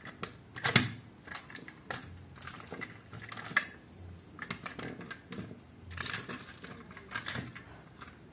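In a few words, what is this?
marbles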